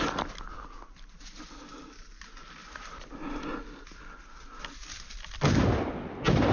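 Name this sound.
gunshot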